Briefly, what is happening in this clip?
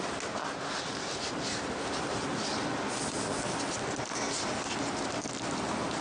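Self-adhesive flashing membrane being handled and pressed by hand onto wall sheathing.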